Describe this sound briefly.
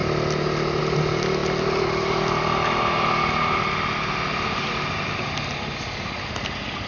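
Motor vehicles passing on the road.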